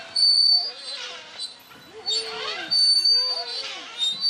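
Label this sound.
children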